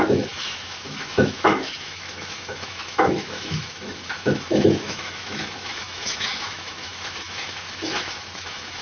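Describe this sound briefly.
Pasta frying with a steady sizzle in a frying pan, stirred with a spatula that scrapes and knocks against the pan at irregular moments.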